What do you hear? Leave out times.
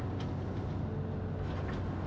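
Amphibious excavator's diesel engine running steadily under load, heard from the cab, with a hydraulic whine that comes and goes as the boom and bucket work.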